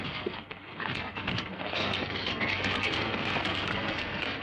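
Stagecoach pulled by a team of horses: a dense patter of hoofbeats over the steady noisy rumble of the coach's wheels, a little louder from about a second in.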